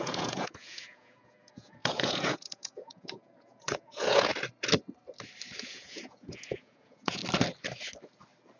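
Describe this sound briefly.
A box cutter slicing the packing tape along the seams of a cardboard case while the tape and flaps are pulled and scraped.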